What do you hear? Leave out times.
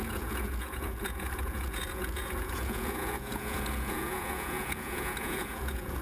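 Onboard sound of an XY 1100R 4x4 buggy at race pace on a rough dirt trail: the engine runs continuously, its note shifting up and down with the throttle, over a heavy low rumble and scattered knocks from the chassis.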